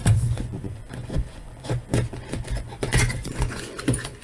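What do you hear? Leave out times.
Cardboard action-figure box being handled and opened: scattered taps, scrapes and rustles of the packaging against the tabletop.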